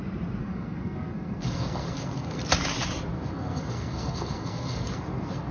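Indoor room tone with a steady low hum, broken by a single sharp tap about two and a half seconds in and a few faint ticks.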